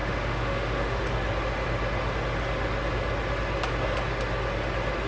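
Steady mechanical hum and hiss of a running fan or appliance in the kitchen, with two faint light clicks about four seconds in.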